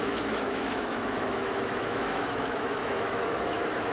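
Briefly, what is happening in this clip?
A field of NASCAR stock cars with pushrod V8 engines racing at full speed, a loud continuous engine sound. Overlapping engine notes rise and fall in pitch as car after car goes by.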